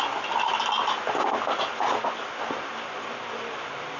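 A small cardboard product box being handled and opened by hand, its contents slid out: irregular rustling, scraping and small clicks through the first two seconds or so, then only faint handling.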